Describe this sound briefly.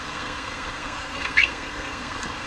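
Honey bees buzzing steadily over an open hive's frames, with a few sharp knocks and clicks from the hive tool and wooden frames being worked.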